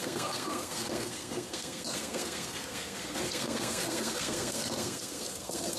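Ginger, green chillies and coconut pieces sizzling in hot coconut oil in a wok, stirred with a metal ladle that scrapes and clinks against the pan now and then.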